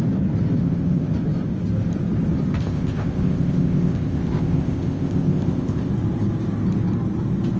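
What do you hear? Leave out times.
Inside the passenger saloon of a Tatra T3 tram running between stops: a steady low rumble of the tram in motion.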